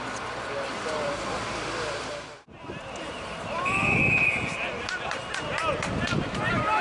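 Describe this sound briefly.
Outdoor sound of a rugby match: players and spectators shouting, with scattered clicks and knocks.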